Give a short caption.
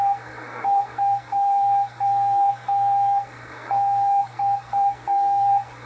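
Slow Morse code (CW) from experimental station WI2XJP received on shortwave: a single steady beat tone keyed in dots and dashes at about 7 or 8 words per minute, over receiver hiss and a low hum. It repeats its call sign and locator over and over, which seems like some kind of automatic transmission.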